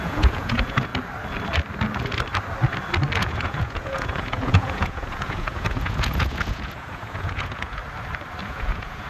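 Road and wind noise at highway speed alongside a passing bus, with frequent crackles and clicks from wind buffeting the phone microphone.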